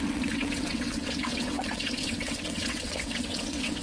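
Water running steadily, with a few faint clicks and knocks.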